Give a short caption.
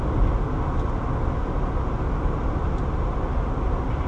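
Road noise inside a car's cabin at highway speed: a steady low rumble of tyres on pavement.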